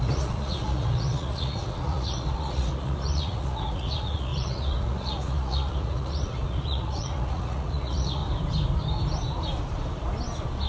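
Many small birds chirping together, quick short falling chirps several times a second, over a steady low rumble.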